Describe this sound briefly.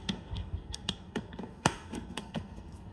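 Hand screwdriver backing T20 Torx screws out of a car bumper's plastic grille: scattered small clicks and taps of tool and screw on plastic.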